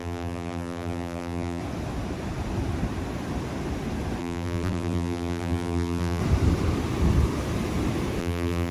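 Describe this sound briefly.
River in flood rushing past a dam and its open gate: a loud, steady rush of water with a low rumble underneath.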